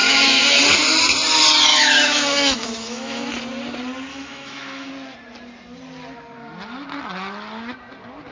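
Drift car running at high revs with its tyres screeching in a slide. At about three seconds in the sound drops suddenly to a quieter, farther-off engine revving up and down as the car drifts.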